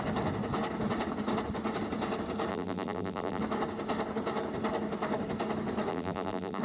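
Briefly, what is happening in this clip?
Narrow-gauge steam locomotive running, heard close up from the front of the engine: a loud, dense, fast mechanical chatter from the exhaust and running gear.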